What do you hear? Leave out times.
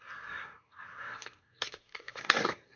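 Water splashing and trickling as hands pour water over a turmeric-coated cow head and rub it clean.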